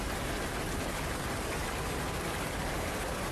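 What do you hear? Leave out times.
Steady, even hiss like falling rain.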